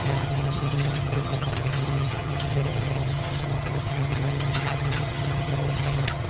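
Small electric motor of a miniature concrete mixer running with a steady low hum as its drum turns.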